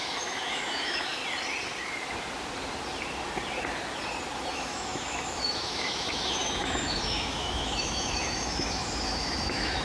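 Woodland birdsong: several birds singing at once in short, high, overlapping phrases, with a few faint ticks scattered through.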